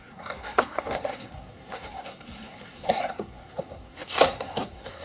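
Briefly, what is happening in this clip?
Paperboard box being pulled apart along its glued seams: a series of crackling rips and rustles.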